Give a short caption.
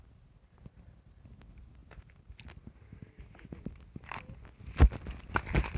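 Footsteps and rustling through grass.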